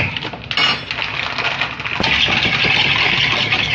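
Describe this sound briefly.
A spoon clinking and scraping against a saucepan and a tin while powder is scooped into the pan, in short clusters of knocks.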